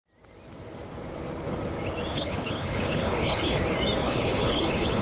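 Outdoor ambience fading in from silence, with small birds chirping in short, repeated calls over a steady background hiss.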